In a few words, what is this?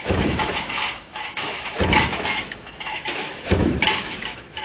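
stamping press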